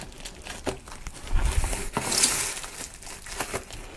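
Bubble wrap and packing tape crinkling and rustling as a parcel's wrapping is cut along with scissors and pulled open, with scattered small clicks and a louder stretch around the middle.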